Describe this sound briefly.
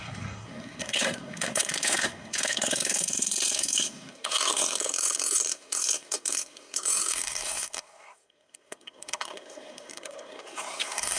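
Wood lathe spinning an epoxy resin and wood blank while a hand-held turning tool cuts its face, giving bursts of high scraping noise broken by short pauses.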